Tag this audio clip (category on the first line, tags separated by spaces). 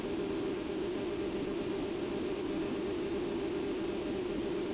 Soundscapes > Nature
phenological-recording weather-data field-recording Dendrophone natural-soundscape artistic-intervention raspberry-pi data-to-sound sound-installation alice-holt-forest soundscape nature modified-soundscape